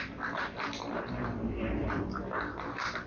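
Packaging crinkling and rustling as a sealed ritual-kit packet is handled and pulled open by hand, in a string of short, irregular crackles.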